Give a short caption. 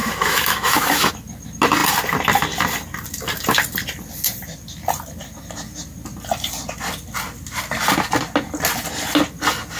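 A dog eating chicken bone nubs with brown rice and celery from a plastic tub, with crunching chews and sharp clicks.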